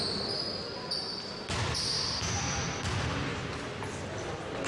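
A basketball being dribbled on a hardwood court, with sneakers squeaking on the floor as players move.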